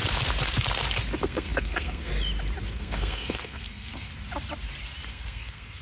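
Tomato pieces landing on dry grass in a quick run of soft thuds, then a flock of hens clucking quietly and pecking at them, with a few short chirps; the sounds thin out toward the end.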